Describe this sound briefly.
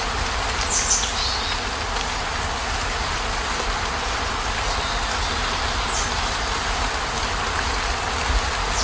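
Steady rain over a low, constant rumble.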